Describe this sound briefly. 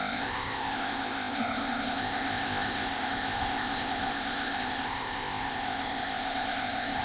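FPV freestyle quadcopter's brushless motors and propellers buzzing, heard from onboard the drone.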